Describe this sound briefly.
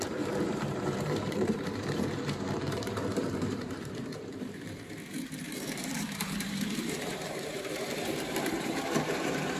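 Small electric model locomotive running along the track, its motor and gears whirring with faint clicks from the wheels. The sound grows louder and fades several times as the train comes past and moves away.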